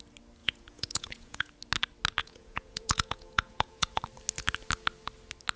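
Close-miked ASMR 'plucking' sounds: a quick, irregular run of crisp clicks and snaps, several a second, with a faint steady hum underneath.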